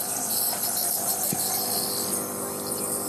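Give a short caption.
Nebulizer compressor running steadily, a hum with a high hiss, while a child is given a breathing treatment.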